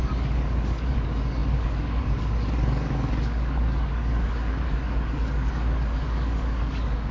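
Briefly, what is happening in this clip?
A steady low rumble of outdoor noise with no distinct events.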